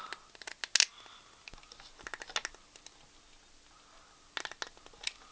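Light handling noise: a few sharp clicks and faint scratching of small hard objects being handled.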